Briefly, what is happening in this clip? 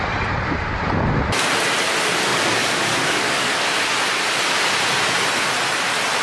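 Strong wind buffeting the microphone with a deep, rumbling roar.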